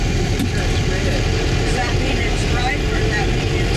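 Steady low hum of a tour bus engine and road noise, heard from inside the bus as it moves in slow, congested traffic, with faint talking in the middle.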